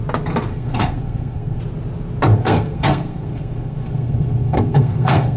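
Short sharp knocks and clacks in three quick groups, about ten in all, the loudest near the end, over a low steady hum.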